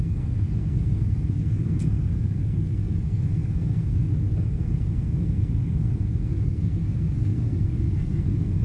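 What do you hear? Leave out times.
Airliner cabin noise during the landing approach: a steady low rumble of engines and rushing air heard from a passenger seat, with two faint clicks.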